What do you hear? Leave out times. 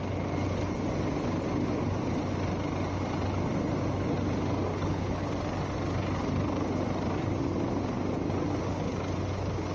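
Coastguard search-and-rescue helicopter hovering close overhead, its rotors and turbine engines running with a loud, steady noise and a low hum that does not change.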